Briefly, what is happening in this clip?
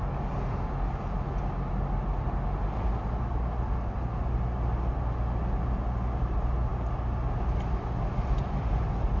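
Steady low drone of a car driving at motorway speed, heard from inside the cabin.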